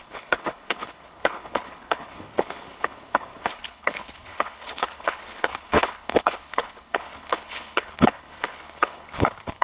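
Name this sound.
prop sword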